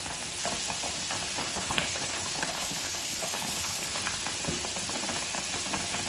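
Water at a rolling boil in a shallow pan with potato dough balls cooking in it: a steady, faint bubbling with a few small ticks.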